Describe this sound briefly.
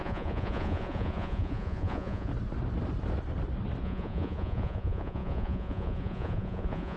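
Wind buffeting the microphone on a moving BMW R 1250 GS motorcycle: a loud, steady low rumble.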